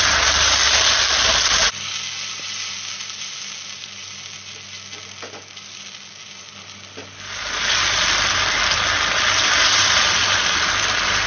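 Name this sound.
frying pan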